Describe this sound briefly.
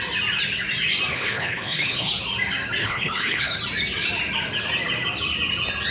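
Many caged white-rumped shamas (murai batu) singing at once in competition: a dense, continuous chorus of fast, overlapping chirps and trills.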